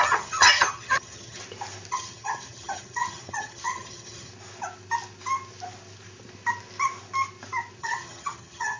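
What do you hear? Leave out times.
Puppies whimpering and yipping.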